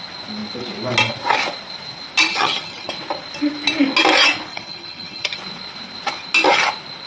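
Metal spatula scraping and clinking against an aluminium cooking pot as duck is stir-fried, in about half a dozen irregular strokes, loudest about halfway through.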